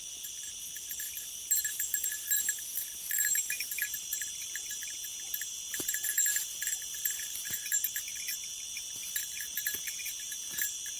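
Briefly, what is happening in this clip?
Crickets chirring steadily at a high pitch, with irregular clusters of short, faintly ringing clicks.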